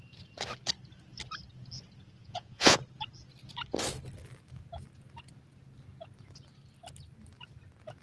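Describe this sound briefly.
Grey francolin pecking and foraging in dry soil: scattered soft ticks and clicks.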